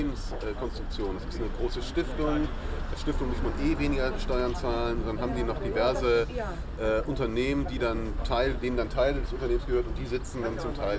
Kein Ikea in Altona. Altonaer Poststraße. 28.9.2009 - Offener Brief an Ingvar Kamprad, Unternehmensgründer IKEA wird abgeschickt